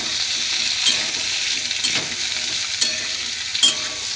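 Chopped onions, potatoes, carrots and tomato sizzling in hot oil in a kadai, stirred with a metal spatula that scrapes and knocks against the pan a few times.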